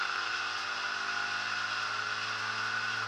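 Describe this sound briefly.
SEAT Ibiza SC Trophy race car's engine heard from inside the cockpit at racing speed, its pitch climbing and dropping through gear changes and braking.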